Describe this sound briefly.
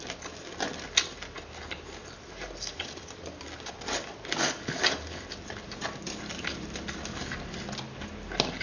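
Close-miked eating sounds: wet chewing, lip smacks and sharp mouth clicks, irregular all through.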